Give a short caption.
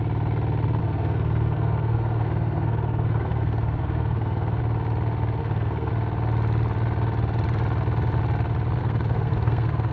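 Two-wheel hand tractor's single-cylinder diesel engine running steadily under load as it pulls a furrowing plough through the soil.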